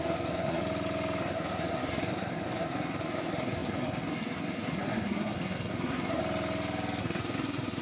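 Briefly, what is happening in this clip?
Small engine of a motorized outrigger boat running steadily.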